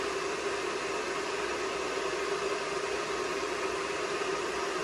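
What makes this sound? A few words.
blender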